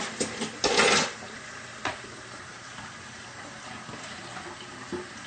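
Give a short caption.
Kitchen tap running steadily into a stainless-steel sink during hand dishwashing, with scattered clinks and clatters of cutlery, a frying pan and dishes.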